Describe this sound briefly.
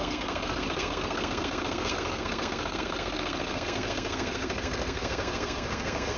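Tractor engine running steadily.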